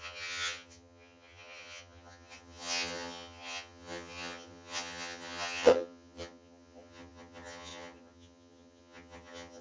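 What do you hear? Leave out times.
A plastic pill bottle being handled and opened, with pills rattling and clicking, mixed with the rustle of bedsheets. The noises come in irregular bursts with sharp clicks, over a faint steady hum.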